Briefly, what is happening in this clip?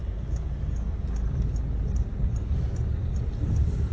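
Car interior while driving: steady low engine and road rumble.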